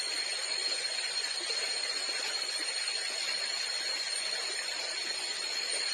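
Tropical forest ambience: a steady rushing sound like flowing water, under a constant high, thin insect whine.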